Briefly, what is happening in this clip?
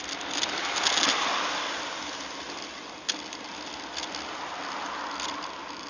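Bicycle ridden along a tarmac road, seen from its own mounted camera: many sharp rattling clicks from the bike over the road surface over steady road noise. Several passing cars swell up and fade away.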